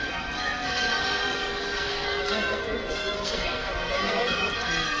Ascolto il tuo cuore, città. I listen to your heart, city. Several chapters **SCROLL DOWN FOR ALL RECORDINGS ** - Sunday walk with ice cream and bells in the time of COVID19 Soundwalk
"Sunday walk with ice cream and bells in the time of COVID19" Soundwalk
Chapter XCIII of Ascolto il tuo cuore, città. I listen to your heart, city
Sunday, May 31st 2020. San Salvario district Turin, walk to a borderline “far” destination. One way trip eighty-two days after (but day twenty-eight of Phase II and day fifteen of Phase IIB and day nine of Phase IIC) of emergency disposition due to the epidemic of COVID19.
Start at 11:42 a.m. end at 00:18 p.m. duration of recording 26'10''
The entire path is associated with a synchronized GPS track recorded in the (kmz, kml, gpx) files downloadable here:
Piemonte, Italia, 31 May 2020, 11:42